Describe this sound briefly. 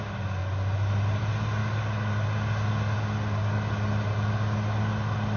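CAT D6R XL bulldozer's diesel engine running hard as it pushes dirt.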